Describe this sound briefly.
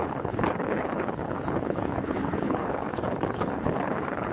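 Steady wind noise buffeting the microphone of a handlebar-mounted action camera on a bicycle moving at about 40 to 55 km/h.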